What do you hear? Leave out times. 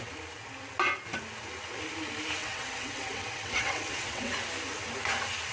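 Thick onion-tomato masala sizzling in a black iron kadhai as a steel spoon stirs it, with sharp clinks of the spoon against the pan.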